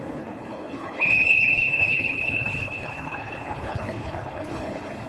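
A referee's whistle, one long high blast that fades out over about two seconds, ringing in a large sports hall. In volleyball this is the blast that signals the serve.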